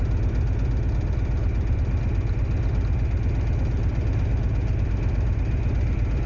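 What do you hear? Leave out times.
Diesel engine of an HST power car running steadily, heard from inside the cab as the train rolls slowly.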